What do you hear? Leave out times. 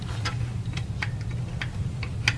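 Scattered clicks and light knocks of hard plastic as a Sony PlayStation 1's top case shell is lifted off and turned over by hand.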